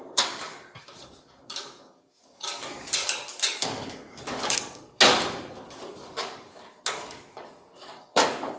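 Sheet metal roof panel being slid and pushed into position on the body: metal scraping and rubbing on metal, with several sharp clanks, the loudest about five seconds in and near the end.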